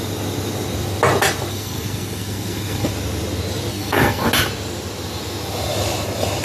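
Kitchenware clinking and knocking on the countertop: two quick pairs of sharp clinks, one about a second in and a louder one about four seconds in.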